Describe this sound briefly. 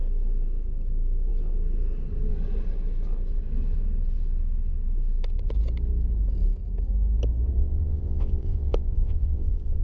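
Car driving, heard from inside the cabin.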